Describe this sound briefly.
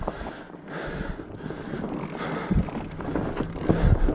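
Mountain bike ridden over rocky, leaf-covered singletrack: tyres crunching over leaves and stones, with frequent knocks and rattles from the bike jolting over rocks and roots, and wind rushing over the microphone.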